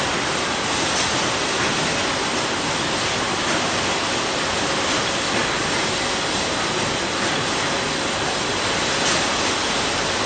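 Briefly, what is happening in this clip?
Steady machinery noise of a running washing-powder filling and packing line and its conveyor belts: a dense, even hiss with faint steady hums under it.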